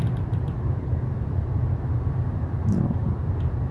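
Steady low background hum with a few faint clicks in the first half second.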